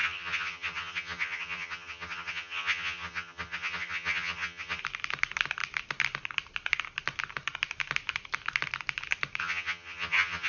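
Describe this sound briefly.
Typing on a custom Matrix 6XV 3.0 Corsa mechanical keyboard: Nerrysicles franken switches (Cherry top housing, Tangerine bottom, Nebula stem), aluminium plate, Cherry stabilisers and CRP keycaps, giving rapid soft, creamy clacks.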